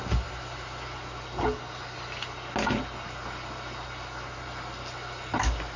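Four short knocks and clatters of parts and tools handled on a workbench, the loudest a double clack about two and a half seconds in, over a steady low hum and hiss.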